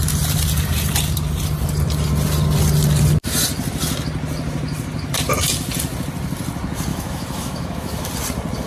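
Leaves and bamboo skewers rustling and scraping as grilled fish are handled on a bed of leaves, with faint ticks. Under it a steady low hum, which breaks off suddenly about a third of the way in and is followed by a softer low rumble.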